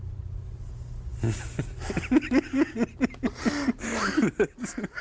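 A man's wordless vocal sounds, starting about one and a half seconds in: a quick run of short, pitched bursts that rise and fall, with breathy gaps between them, over a low steady hum.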